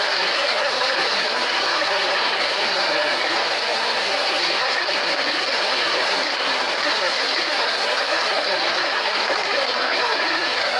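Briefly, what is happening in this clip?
Jig boring machine running steadily as its cutter faces down the crown of an aluminium OM611 diesel piston, an even machining whir with a constant hum-like tone.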